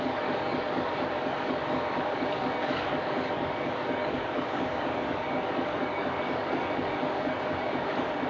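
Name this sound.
ship engine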